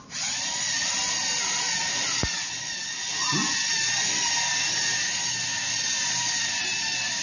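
LEGO Mindstorms robots' electric motors and gear trains whirring steadily with a high whine as the robots drive, with one sharp click partway through.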